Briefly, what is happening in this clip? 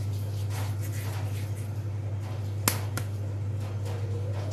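A steady low hum runs under soft scattered clicks and pats from hands rolling and flattening balls of soft dough between the palms.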